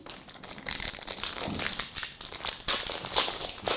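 Foil wrappers of Upper Deck Marvel Annual trading-card packs crinkling as they are handled, an irregular crackle.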